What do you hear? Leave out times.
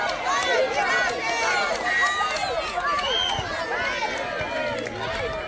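Crowd of children and adults shouting and chattering all at once, many voices overlapping with no single speaker standing out.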